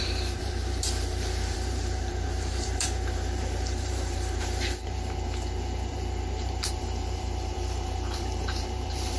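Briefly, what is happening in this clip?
Steady low hum with a few short, sharp clicks scattered through, the small mouth and handling sounds of people eating durian.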